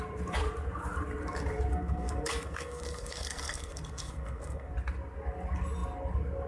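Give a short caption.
Clear plastic bags crinkling and rustling in the hands, with scattered small clicks and crackles, as packets of spring feeder fishing rigs are handled over a plastic tackle box.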